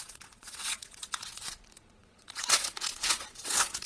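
Foil wrapper of a 2020 Panini Chronicles football card pack being crinkled and torn open by hand: a run of crackling, a short pause, then louder bursts of crinkling in the last second and a half.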